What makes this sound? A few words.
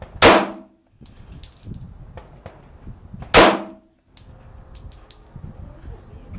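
pistol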